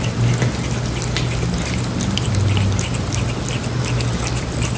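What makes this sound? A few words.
cat eating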